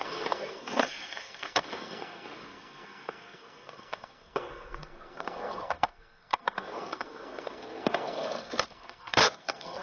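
Skateboard wheels rolling on the concrete of a skatepark bowl, with several sharp clacks of boards hitting the concrete, the loudest about nine and a half seconds in.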